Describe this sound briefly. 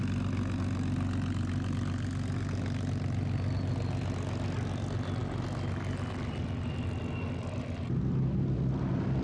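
P-51 Mustang's V12 Merlin engine running steadily at low power while taxiing.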